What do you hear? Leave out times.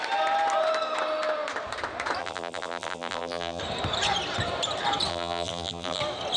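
Basketball being dribbled and bouncing on a hardwood gym floor, many short sharp bounces, over echoing voices of players and spectators in the hall.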